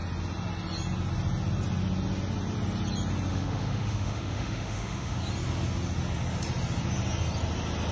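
Heavy truck's diesel engine idling: a steady, deep rumble that starts suddenly and holds even, a little fuller from about a second in.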